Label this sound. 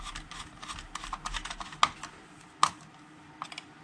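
screwdriver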